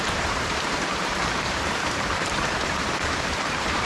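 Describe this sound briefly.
Steady tropical rain pattering on dense forest leaves, a constant hiss of many small drops.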